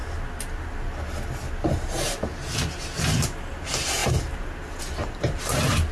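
Cardboard box scraping and rustling as a cat rubs its head and cheek against the flaps, in several short strokes, the loudest about four and five and a half seconds in.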